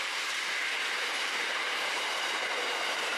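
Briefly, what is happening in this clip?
Wagons of a long container freight train rolling past close by: the steady noise of steel wheels on rail, with faint high ringing tones.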